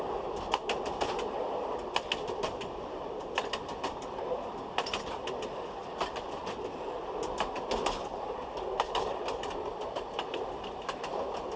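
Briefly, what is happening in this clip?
Wheels of a 760 mm narrow-gauge passenger coach rolling on jointed track, heard from directly beneath the coach: a steady rumble with sharp clicks as the wheels cross the rail joints.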